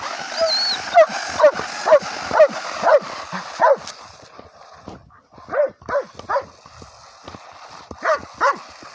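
A German shepherd barking excitedly in quick runs: about six barks at roughly two a second, then three more, then two near the end.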